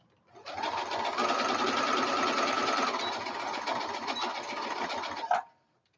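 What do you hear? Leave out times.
Brother electric sewing machine stitching fabric.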